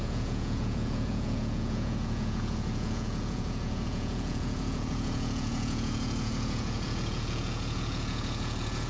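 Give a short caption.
Ford F650's Cummins ISB 5.9 inline-six turbo diesel idling steadily.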